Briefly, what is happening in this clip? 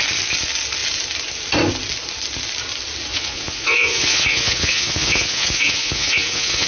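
Chopped string beans frying in hot oil in a wok.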